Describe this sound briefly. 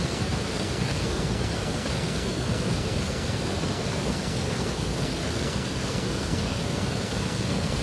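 Waterfall: the steady, unbroken rush of falling water, an even hiss.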